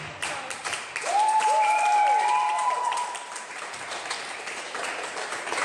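A small group clapping and applauding, with a couple of high cheering cries that rise and fall about a second in; the clapping thins out in the second half.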